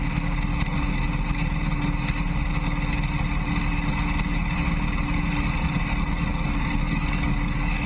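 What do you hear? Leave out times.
Harley-Davidson Road King motorcycle's V-twin running at a steady cruising speed, with the hum of its tyres on the bridge's open steel-grid deck. The drone is loud and even.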